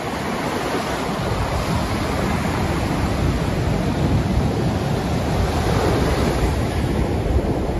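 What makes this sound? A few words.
ocean waves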